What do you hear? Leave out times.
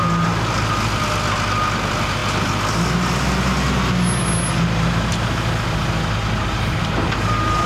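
Diesel engine of a Lonking wheel loader running, its pitch rising and falling with the work, while a reversing alarm sounds regular short beeps in several stretches.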